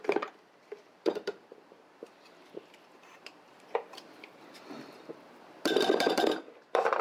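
Clear plastic chopper bowl and a metal spoon knocking and clinking against a ceramic mug as chopped pickles are tipped and scraped out of the bowl into mayonnaise. A few scattered knocks come first, then two louder stretches of rapid scraping and tapping near the end.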